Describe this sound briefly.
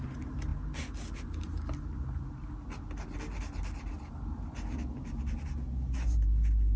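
A 0.5 mm mechanical pencil's coloured lead scratching across sketchbook paper in short, irregular strokes as a portrait is drawn.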